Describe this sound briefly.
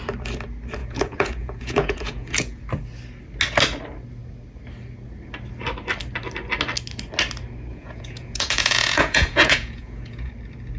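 Screwdriver working the screws out of a Samsung SpinPoint P80SD hard drive's metal top cover: scattered small clicks and scrapes of the bit in the screw heads.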